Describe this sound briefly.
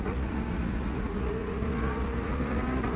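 Kawasaki Ninja 1000's inline-four engine at highway speed, revving up and easing off several times as the rider accelerates and backs off. Heavy wind noise on the helmet microphone runs under it.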